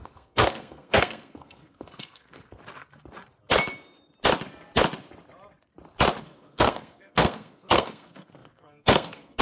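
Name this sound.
handgun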